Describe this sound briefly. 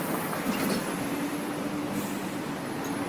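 Bangkok city bus running, heard from inside the cabin: steady engine hum and road noise.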